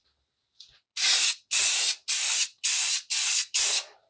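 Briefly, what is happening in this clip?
Hand sanding of body filler on a steel lantern housing with sandpaper.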